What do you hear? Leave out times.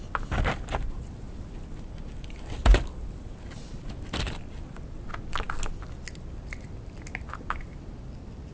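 A Pomeranian crunching and chewing dried vegetable chips.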